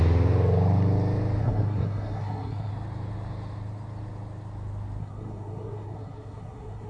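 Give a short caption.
Subaru WRX hatchback with a turbocharged flat-four passing close by and driving away. Its engine note drops in pitch and fades with the road noise.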